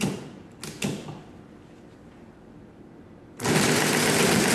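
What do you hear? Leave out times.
Friden S10 electromechanical calculator: a few sharp key clicks as a number is keyed in.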